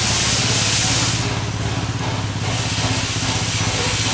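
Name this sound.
steam locomotive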